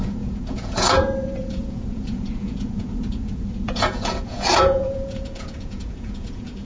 wood stove damper 02
I mess around with the damper on a wood stove as it burns. You can hear it heating up in the background.